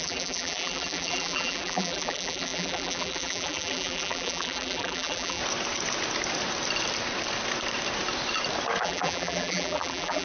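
Pet rats chewing and nibbling peas: faint rapid clicking and crunching, with a few louder knocks and clatters about eight to nine seconds in as one rat reaches into the water bowl for more peas.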